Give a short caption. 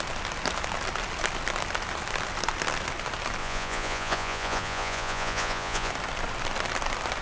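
Heavy rain falling: a steady hiss dotted with many sharp, irregular drop ticks.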